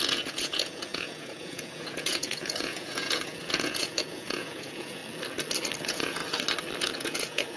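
Small wooden marble machine running: steel balls rolling and clicking on bent-wire tracks and wood while its mechanism ticks, with many irregular clicks throughout.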